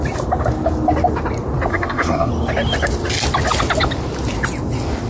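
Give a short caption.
Chickens clucking softly while foraging on bare ground.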